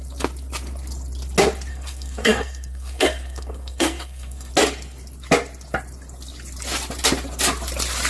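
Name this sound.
knocking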